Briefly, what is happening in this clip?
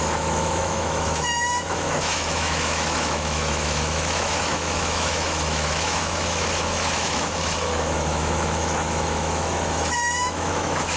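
Plasser & Theurer Unimat 08-275 track tamping machine at work.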